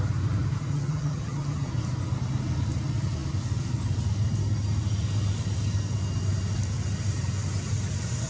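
Steady low outdoor rumble, with a faint high steady whine coming in about five and a half seconds in.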